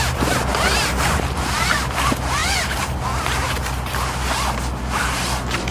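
Fixed-spool reel on a feeder rod working in short rasping spurts as a hooked fish is played, with short high chirps over it.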